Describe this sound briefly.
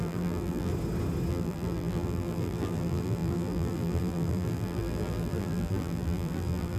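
Historic Santa Teresa electric tram running along its track, heard from on board the open-sided car: a steady low rumble of wheels on the rails and the car in motion, with a faint steady whine above it.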